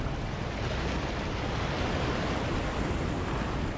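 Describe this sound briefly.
Waves washing and breaking over the boulders of a rock jetty, a steady rushing surf, with wind buffeting the microphone.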